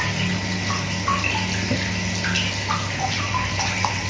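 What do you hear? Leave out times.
A steady rushing noise with a low hum, sounding like running water, under faint scattered clicks of a fork on a plate and chewing.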